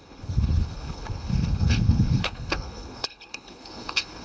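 A wooden spatula knocking and scraping curry out of a frying pan onto a plate, giving a handful of sharp clicks, with two bursts of low rumble in the first half.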